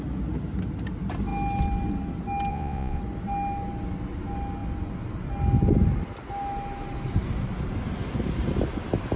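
Honda CR-V warning chime beeping six times, about once a second, the alert for an open door while the car is switched on. A brief low rumble comes about five and a half seconds in, the loudest moment.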